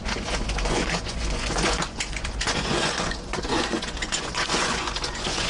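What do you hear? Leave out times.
Plastic parcel wrap and a cardboard shipping box being cut and torn open by hand: a long run of irregular crackling, rustling and ripping.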